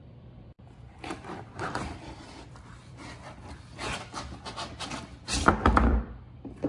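Cardboard box being handled and a vacuum-sealed plastic pouch of frozen chicken drumsticks sliding out of it, with irregular scraping and rustling. A louder scrape with a low bump comes near the end, as the pack lands on the counter.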